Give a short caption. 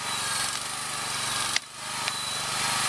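Small 6-horsepower gasoline engine of a homemade mini excavator running steadily, driving the hydraulic pump as the bucket digs. The level dips briefly a few times.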